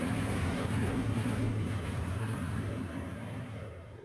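Custom-built off-road buggy's engine running under load as the buggy passes close and pulls away up a muddy track, fading over the last second or so.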